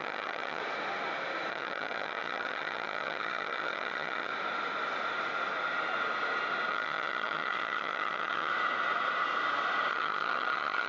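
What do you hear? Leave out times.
A model diesel locomotive and its wagons running on an OO-gauge layout, with a faint drifting whine, under the steady chatter of a busy exhibition hall.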